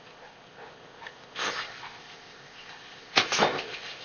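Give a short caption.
Wild hog moving through dry forest leaf litter: scattered short crackles and rustles.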